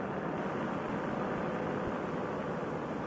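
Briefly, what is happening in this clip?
Paramotor trike's engine and propeller running steadily in flight, throttled back near idle.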